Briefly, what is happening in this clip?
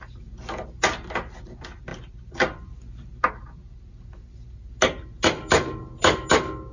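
Hammer tapping a nail set against the metal case of a Telechron clock motor rotor, punching a guide dimple for a drill bit. Sharp taps in uneven groups, each with a short ring, ending in a quicker run of harder taps.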